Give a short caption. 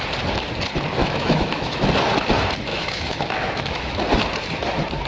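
Two nunchaku being swung fast, with irregular clacks and knocks over a steady noisy hiss.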